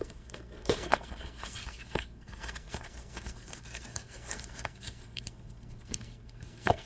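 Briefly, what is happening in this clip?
Trading-card box and pack packaging being handled and opened.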